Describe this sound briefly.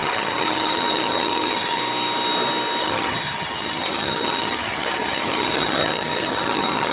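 Dyson V8 cordless stick vacuum running on standard suction while vacuuming carpet: a steady high whine, with a few sharp knocks in the later part.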